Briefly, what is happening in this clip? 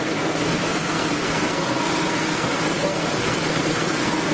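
Ginger washing and peeling machine running: the steady hum of its drive with water spraying and splashing over the turning screw auger.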